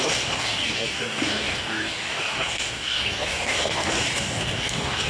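Shoreline ambience: small waves lapping at a sandy, rocky beach, with birds calling over the water in short chirps.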